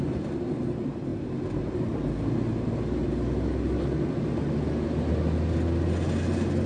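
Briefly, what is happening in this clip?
Scania K380 three-axle coach's rear-mounted diesel engine heard from inside the passenger cabin at cruising speed, a steady drone with road noise.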